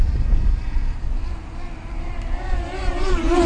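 DJI Mini 3 Pro drone's propellers whining as it flies in toward the pilot in Sport mode, heard from about half a second in, wavering in pitch, growing louder and dipping sharply in pitch near the end. A low steady rumble lies underneath.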